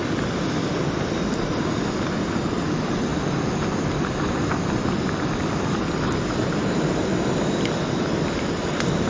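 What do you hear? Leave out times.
Steady rushing of a portable gas stove burner under a metal pot, with a few sharp clinks of a metal ladle against the pot.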